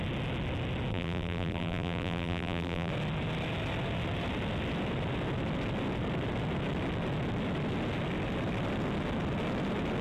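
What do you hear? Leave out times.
Honda CBR 600 sport bike's inline-four engine running steadily at road speed, heard through an onboard camera with loud wind rush over the microphone.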